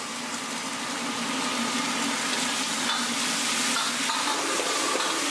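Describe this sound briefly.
Stir-frying in an iron wok: oil sizzling as a metal ladle scrapes and tosses chopped green and dried red chilies.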